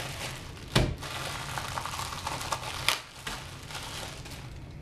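Small clear plastic bag crinkling and rustling as it is pulled open by hand, with a few sharp crackles; the rustling thins out over the last couple of seconds.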